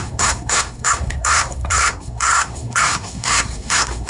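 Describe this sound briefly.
Plastic oil filter housing cap on an Audi 2.0 TFSI engine being screwed down.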